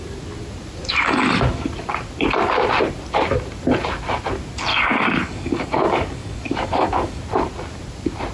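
A wine taster sipping red wine from a glass, then working it around the mouth: a longer noisy sip near the start, a second drawn-in sip about four and a half seconds in, and many short wet mouth clicks and smacks between and after them.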